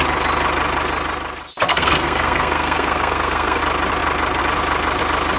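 Tractor engine running steadily with a rapid, even knock. It cuts out for a moment about 1.6 seconds in, then carries on.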